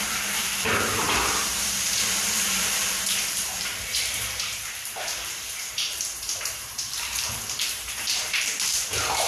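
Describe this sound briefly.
Shower water spraying steadily onto a person in a tiled shower, an even hiss of running water.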